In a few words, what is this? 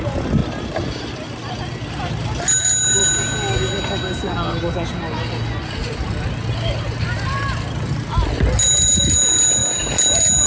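bell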